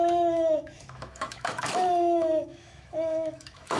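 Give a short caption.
Water splashing as it is poured over a toddler in a bath, with the toddler crying out after each splash.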